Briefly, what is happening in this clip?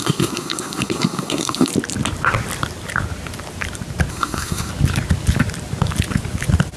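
A Boston terrier chews on a boiled pork rib bone, its teeth crunching on the bone.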